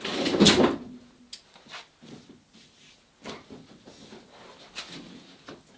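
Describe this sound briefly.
Overhead lifting tackle being hauled by hand to raise a wooden boat hull.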